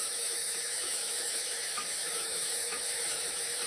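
Sliced onions sizzling steadily in hot oil in a pressure cooker while they are stirred with a spatula, with light scrapes against the pot.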